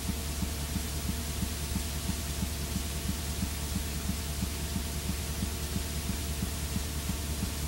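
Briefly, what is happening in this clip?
Steady low electrical hum with faint hiss and no other sound: the empty, unrecorded end of the video's soundtrack.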